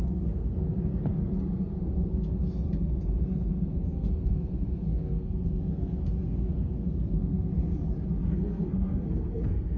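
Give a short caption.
Jet airliner cabin noise while taxiing: a steady low rumble from the engines at taxi power, with a constant hum over it.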